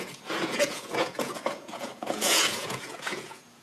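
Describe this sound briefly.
A cardboard box of plastic-wrapped pistons being opened and handled: irregular scraping and rustling of cardboard flaps and wrapping, with light knocks and clicks.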